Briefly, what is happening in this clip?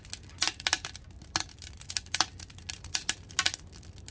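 Split firewood crackling as it burns in a homemade double-combustion steel fire pit, with irregular sharp snaps over a low steady hum.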